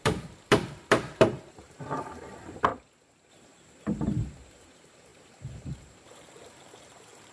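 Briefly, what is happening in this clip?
Hammer nailing rough-sawn wooden planks.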